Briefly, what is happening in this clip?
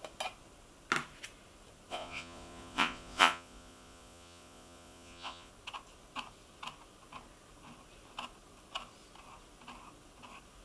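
A metal teaspoon clinking and scraping in a container of hard antique wood wax.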